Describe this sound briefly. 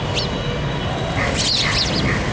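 House sparrows chirping: short, sharp, falling chirps scattered through.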